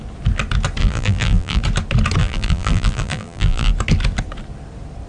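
Typing on a computer keyboard: a quick run of keystroke clicks that starts about half a second in and stops about a second before the end.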